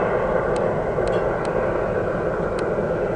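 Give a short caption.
A large military helicopter in flight at a distance, its rotor and turbine engines making a steady drone. A few faint short ticks sound over it.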